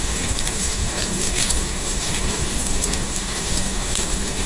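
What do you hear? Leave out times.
Chopsticks stirring and lifting noodles in a bowl of cold, soupy raw-fish broth.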